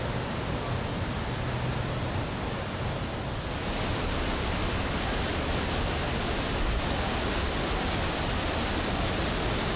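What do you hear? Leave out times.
Waterfalls and a stream cascading through a rock gorge.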